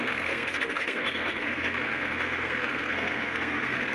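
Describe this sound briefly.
Tractor's diesel engine running steadily under way, heard from the driver's seat close to its vertical exhaust, with a dense steady engine clatter.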